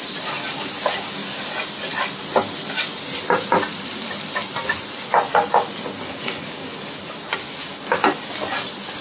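Egg and chopped vegetables sizzling in a frying pan while a wooden spatula stirs and scrapes them, with a few short clusters of sharp clicks where the spatula knocks against the pan.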